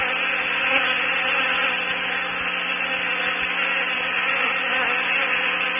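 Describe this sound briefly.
Honey bees buzzing, a faint, steady hum with no breaks.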